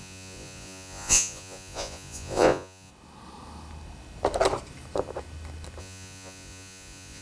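Side cutters snipping through solid-core wire: two sharp snips about a second apart, the second the louder, followed by a few lighter clicks of handling the wire and tools.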